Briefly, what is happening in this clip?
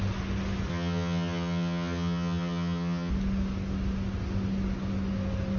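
A ferry's engines droning steadily, a low hum with a slight pulse over a rumble.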